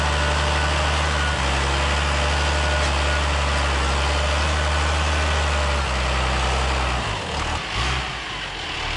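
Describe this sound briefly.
Tractor engine running while the front loader works, its revs rising and falling again and again.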